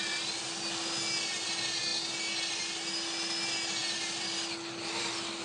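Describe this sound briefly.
An electric workshop machine runs with a steady hum and a wavering high whine.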